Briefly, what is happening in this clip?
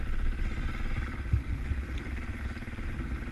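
KTM trail bike engine running as the bike rides along a green lane.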